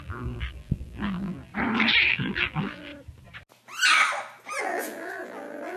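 Puppies growling and yipping in short, uneven bursts as they play-fight. A small puppy tussles with a larger dog, then two boxer puppies take over, with a sharp yelp just after the middle and wavering growls after it.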